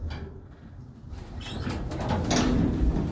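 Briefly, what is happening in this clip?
Dover elevator (Sterling modernisation) car running with a low hum.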